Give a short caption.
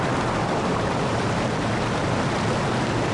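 Shallow creek water running over rocks, a steady rush of flowing water close to the microphone.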